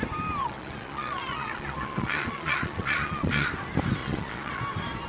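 A flock of gulls calling: many short, downward-sliding cries overlapping one another, with four harsher calls in quick succession about halfway through. An uneven low rumble runs underneath.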